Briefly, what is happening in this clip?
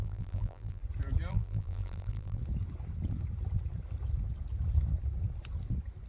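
Wind buffeting the microphone in a steady, gusty low rumble, with occasional light clicks and knocks as split wood is set on a small campfire.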